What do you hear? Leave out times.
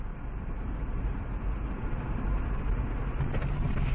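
Dashcam recording of a car's low engine and road rumble growing steadily louder.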